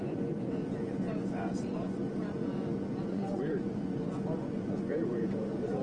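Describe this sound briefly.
Steady cabin drone of a Southwest Airlines Boeing 737 on final approach, its jet engines and airflow heard from inside the cabin by the wing, with a constant low hum.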